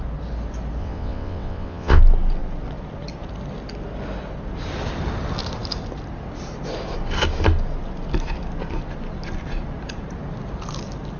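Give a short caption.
Close-up eating sounds of burnt mochi: crisp crunches from the charred crust and sticky chewing, as a run of short sharp clicks.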